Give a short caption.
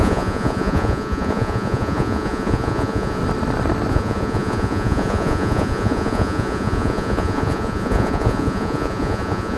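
Electric motor and pusher propeller of a Bixler 2 foam RC plane in cruise, heard from its onboard camera: a steady whine at constant throttle over heavy wind rush on the microphone.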